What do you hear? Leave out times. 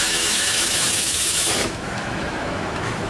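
Cordless electric ratchet running in three bursts, driving in the bottom mounting bolt of a power steering pump.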